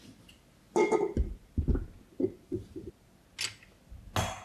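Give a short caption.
Stainless steel bowl of a KitchenAid stand mixer being handled and twisted into place on the mixer base.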